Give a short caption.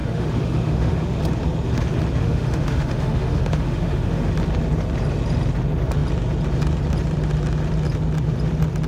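ATR 42-600's Pratt & Whitney PW127 turboprop engines and six-bladed propellers at takeoff power during the takeoff roll, heard from inside the cabin: a loud, steady propeller drone with a low rumble beneath.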